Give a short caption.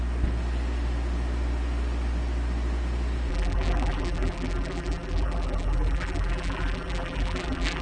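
Steady low electrical hum with a stack of evenly spaced overtones, the mains hum of a recording system.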